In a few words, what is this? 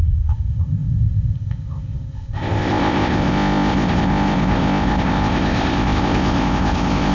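boat motor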